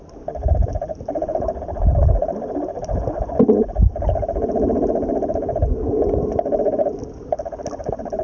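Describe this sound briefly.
Muffled underwater sound picked up by a camera held just below the surface: a steady murky hum with irregular low rumbles and sloshes of water moving around the housing, and faint scattered ticks.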